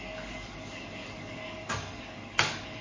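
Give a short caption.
A knife being pushed through a raw chicken's breastbone and knocking on a plastic cutting board.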